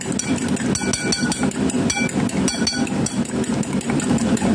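A fork whisking eggs in a ceramic bowl: rapid, even clicking of the metal tines against the bowl, over a steady low rumble.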